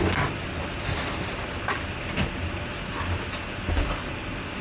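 Cardboard box being opened by hand: a knock and scrape about half a second in as the lid comes off, then a few light taps and rustles.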